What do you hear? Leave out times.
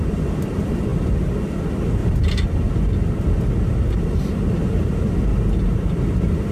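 Steady low rumble of a car driving on a snow-covered highway, heard from inside the cabin, with a few brief clicks.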